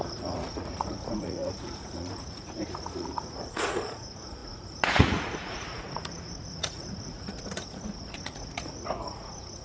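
Steady high-pitched insect buzz throughout, cut by a few sharp cracks. The loudest crack comes about five seconds in and rings on briefly, with a smaller one just before it and a few faint clicks after.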